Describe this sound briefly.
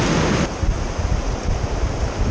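Whitewater of a river rapid rushing loudly and steadily around a raft.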